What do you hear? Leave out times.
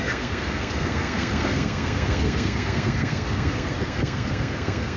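Long empty container freight train passing at speed, its wheels rolling and clattering over the rails with faint wheel squeal now and then.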